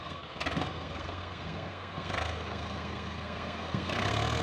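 Swaraj 744 XT tractor's diesel engine running steadily at low speed with a loaded trolley hitched. There are two short rushes of noise, about a second and two seconds in, and the engine grows louder near the end.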